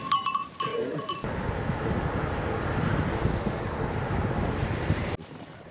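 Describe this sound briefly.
Goat bells ringing with a short goat bleat close to the microphone.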